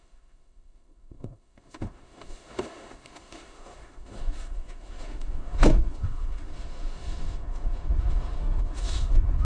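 Scattered clicks and knocks as someone gets out of a SEAT Ibiza three-door hatchback, then its driver's door shut with a single sharp thud about five and a half seconds in. From about halfway through, wind rumbles on the microphone.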